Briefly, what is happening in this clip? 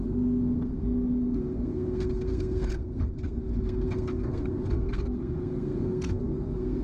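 Kubota U-35-4 mini excavator's diesel engine running steadily under work with a constant whine on top, while scattered knocks and clatter come through again and again.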